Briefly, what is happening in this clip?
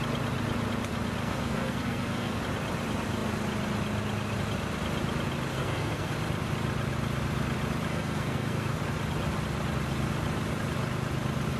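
Large trucks' diesel engines idling steadily, a constant low hum.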